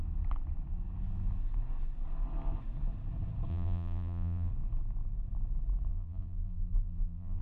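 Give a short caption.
FIAT 124 Spider Abarth's turbocharged 1.4-litre four-cylinder engine under way, its pitch rising and falling as the driver accelerates and changes gear.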